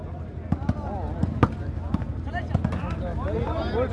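A volleyball being struck by hand in play: several sharp slaps, the loudest about one and a half seconds in, over the chatter of a crowd of onlookers.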